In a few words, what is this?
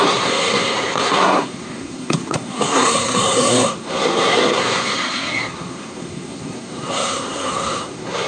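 breathing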